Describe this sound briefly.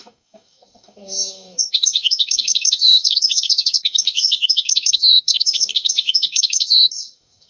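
European goldfinch singing.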